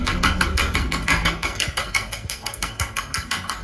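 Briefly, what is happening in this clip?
An egg being beaten in a bowl.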